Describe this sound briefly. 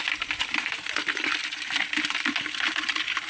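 Rapid, irregular wet clicking and crackling as a hand rummages through shallow water, mud and roots, feeling for a crab.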